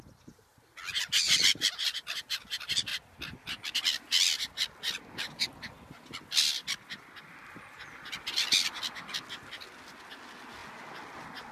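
A flock of black-headed gulls calling overhead: a jumble of many short, scratchy calls that starts about a second in, with loud peaks around four and a half, six and a half and nine seconds.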